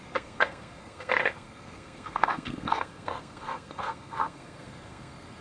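Plastic clicks and knocks from handling a Lynxx 40 V battery chainsaw's plastic sprocket side cover as its knob is turned and the cover is lifted off. There are a few separate clicks at first, then a busier run of short clicks and rattles in the middle.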